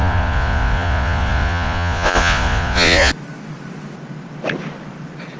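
Golf club striking the ball on a full fairway swing: one sharp crack about two seconds in, followed by a short loud rush of noise, over a low steady rumble. A second, fainter crack comes about two and a half seconds later, the same strike heard again.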